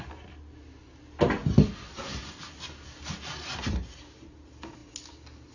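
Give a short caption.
MDF skirting board pieces scraping and knocking as they are pulled away from the wall and laid down flat.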